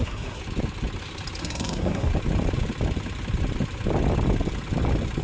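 Diesel engines of two tractors, a Mahindra 275 and an Eicher 485, running, the level rising and falling unevenly.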